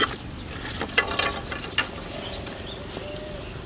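A few short clicks and knocks of things being handled at a plastic basin with a steel bowl, bunched in the first two seconds, then faint high chirps in the background.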